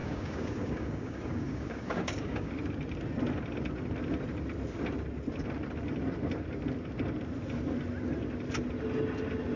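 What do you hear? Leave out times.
Vintage 1904 ASEA-built SSB A2 tram running along its rails: a steady rumble with a low humming tone and scattered sharp clicks from the wheels on the track.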